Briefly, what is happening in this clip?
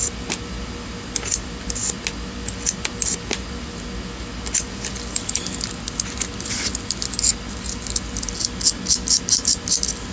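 Small, sharp metallic clicks and ticks in several bursts from a Mitutoyo No. 1507 dial indicator being worked by hand, its lifting lever and spindle moving through their travel.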